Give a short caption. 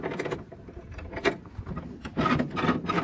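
Ratchet chain binder being cranked tight on a tie-down chain, its ratchet clicking in quick runs with short pauses between strokes, with the steel chain links jangling.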